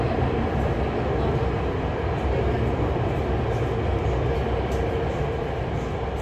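Hohhot Metro Line 1 train running at speed through a tunnel, heard inside the carriage: a loud, steady rumble of wheels and running gear with a steady hum over it.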